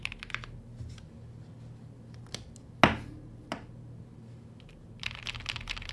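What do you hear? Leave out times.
Typing on a Zoom65 Essential Edition R2 gasket-mount mechanical keyboard with a polycarbonate plate, lubed Smoothie linear switches and GMK keycaps.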